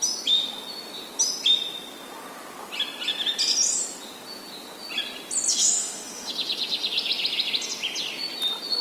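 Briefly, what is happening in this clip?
Several songbirds singing and chirping.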